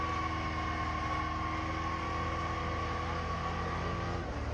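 Car doing a burnout: the engine held at high revs while the tires spin on the pavement with a steady high squeal. The steady tones break off about four seconds in.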